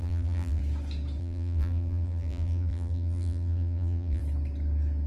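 Macaques chewing and biting mango, heard as faint, irregular wet clicks and smacks over a steady low hum.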